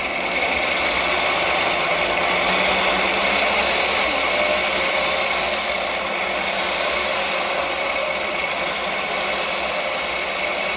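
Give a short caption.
Zipline trolley's pulley wheels running at speed along the steel cable.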